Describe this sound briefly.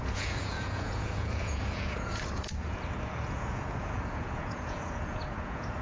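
Low, steady outdoor background rumble.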